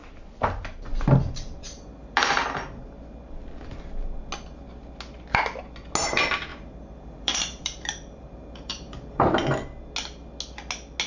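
A metal spoon and glass jars being handled as honey is spooned out: scattered clinks and knocks, with a few longer scraping sounds and a quick run of small clicks near the end.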